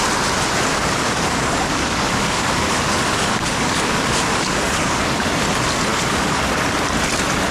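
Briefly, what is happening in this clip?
Rushing water, a steady, even rush with no rhythm.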